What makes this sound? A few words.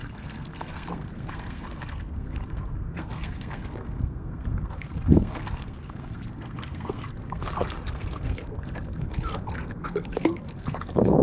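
fly reel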